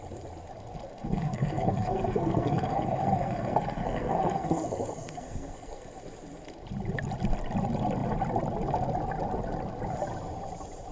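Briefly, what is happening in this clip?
Scuba diver breathing through a regulator, heard through a GoPro's underwater housing: a short hiss of inhaled air.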